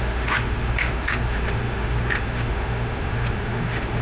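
A few light clicks of small parts being handled as the brass side plate of a Shimano Calcutta reel is fitted to its frame, the sharpest about a second in, over a low steady hum.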